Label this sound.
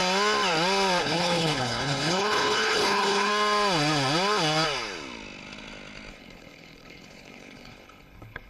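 chainsaw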